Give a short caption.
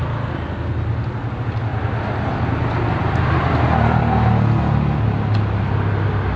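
An engine running steadily, with a few light metallic clinks.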